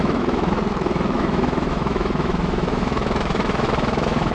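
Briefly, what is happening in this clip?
CV-22B Osprey tiltrotor lifting off and climbing in helicopter mode: its two proprotors, driven by Rolls-Royce AE 1107C turboshaft engines, make a loud, steady, thunderous rotor noise.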